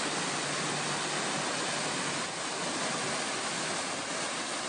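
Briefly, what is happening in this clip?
Horsetail Falls plunging into its pool: a steady rush of falling water.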